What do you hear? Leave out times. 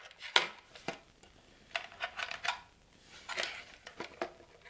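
Hard plastic parts of a 3D-printed speaker knocking and scraping together as the baffle, carrying its woofer and crossover board, is forced into the enclosure.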